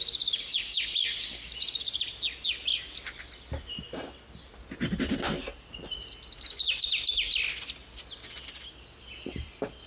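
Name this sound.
bird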